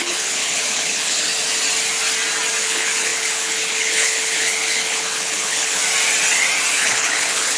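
Numatic Henry cylinder vacuum cleaner running steadily: an even rush of suction with a constant hum note.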